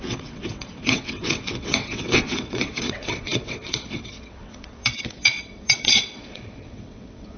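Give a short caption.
Serrated bread knife sawing through a crusty loaf of soda bread in two runs of quick back-and-forth rasping strokes.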